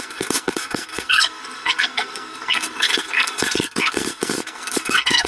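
Welding arc crackling and popping in short, irregular bursts while a repair is welded into a rusted car floor panel.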